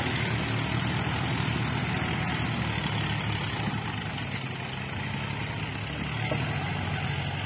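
Diesel engines of a John Deere and a Kubota tractor running steadily under load as one tows the other out of deep mud.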